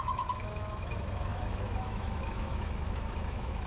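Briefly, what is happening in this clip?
Old cars passing slowly on a dirt street, a steady low rumble.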